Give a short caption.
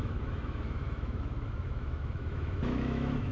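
Bajaj Dominar 400's single-cylinder engine running under way, its pitch rising and falling with throttle and gear changes.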